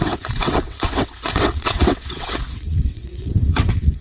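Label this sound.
knocks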